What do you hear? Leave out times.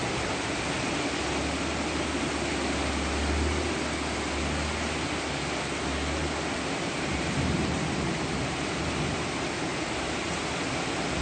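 Heavy rain falling steadily, a dense even hiss.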